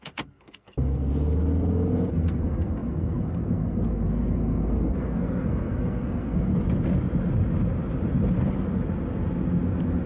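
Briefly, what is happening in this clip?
A string of separate clicks, knocks and key jingles as the driver gets into a car.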